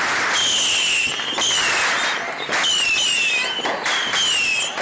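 Fireworks going off close by: a run of shrill whistling fireworks, each whistle dropping a little in pitch, over a steady crackling hiss, with sharp cracks every second or so.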